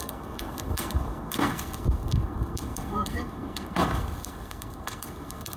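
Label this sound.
wood hammering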